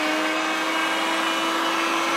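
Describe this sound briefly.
Anko 300 W electric meat mincer running and grinding short-cut bacon.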